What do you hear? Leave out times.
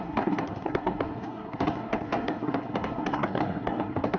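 Fireworks display.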